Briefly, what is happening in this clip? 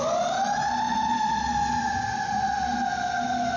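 An emergency vehicle's siren wailing loudly.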